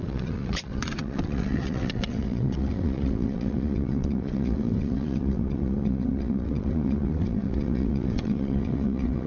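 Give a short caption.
Steady low rumble of road and engine noise heard from inside the cabin of a moving car.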